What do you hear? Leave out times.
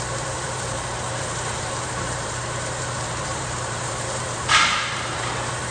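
Steady hum of an overhead grill exhaust hood over meat sizzling on a tabletop barbecue grill.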